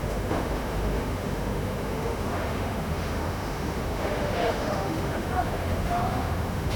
"Terrace at late sunset in the time of COVID19" Soundscape
Chapter CVII of Ascolto il tuo cuore, città. I listen to your heart, city
Sunday, June 14th 2020. Fixed position on an internal terrace at San Salvario district Turin, Turin ninety-six days after (but day forty-two of Phase II and day twenty-nine of Phase IIB and day twenty-three of Phase IIC) of emergency disposition due to the epidemic of COVID19.
Start at 9:15 p.m. end at 10:05 p.m. duration of recording 50'30'', Sunset time at 9:21 p.m.
Go to similar recording, Chapter VIII, March 14th
Piemonte, Italia, 14 June 2020